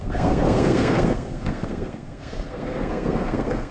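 Wind buffeting the camera microphone at skiing speed, mixed with the rough scrape of skis sliding over chopped-up snow. A louder surge of scraping and rushing comes about half a second in and lasts about a second.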